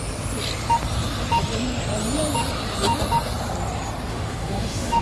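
Electric RC touring cars racing on an asphalt track, their motors whining and sweeping up and down in pitch as they accelerate and brake. Six short, clear beeps come at irregular intervals: the lap-timing system counting cars as they cross the line.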